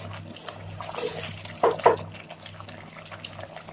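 Wooden spatula stirring rice in a pot of water, with the liquid sloshing and small knocks of the spatula against the pan, the two strongest about one and a half seconds in.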